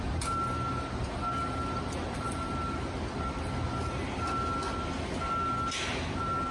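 Equipment warning alarm beeping steadily, about once a second, over the low rumble of a running heavy-equipment engine. A brief hiss comes about six seconds in.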